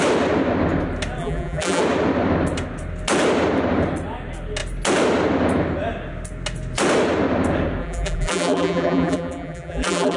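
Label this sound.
rifle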